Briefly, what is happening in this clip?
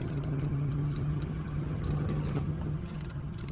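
Dodge Viper SRT's 8.4-litre V10 engine running hard on track, heard from inside the cabin.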